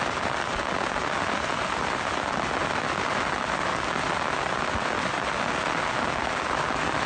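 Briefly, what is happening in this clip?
Steady rain falling on a shallow river and its muddy bank: a dense, even patter of drops.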